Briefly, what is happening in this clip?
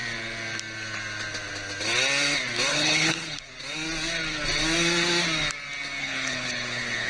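ATV engine running under riding load, its revs rising and falling repeatedly with the throttle.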